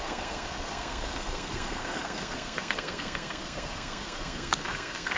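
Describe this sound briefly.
Small stream trickling over rocks, a steady watery hiss.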